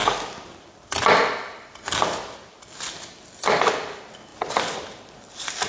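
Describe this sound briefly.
Chef's knife chopping onion and garlic on a wooden cutting board.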